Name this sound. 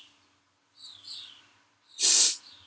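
bird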